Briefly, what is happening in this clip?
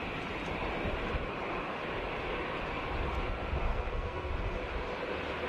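Twin-engine jet airliner landing.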